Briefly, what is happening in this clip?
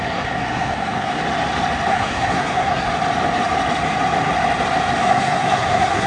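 LNER A4 class steam locomotive hauling a passenger train as it approaches, a steady rushing sound that grows gradually louder.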